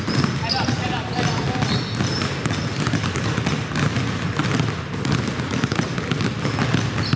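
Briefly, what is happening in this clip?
Many basketballs dribbled at once on a hardwood gym floor: a dense, overlapping stream of bounces with no pause, echoing in the hall, over voices.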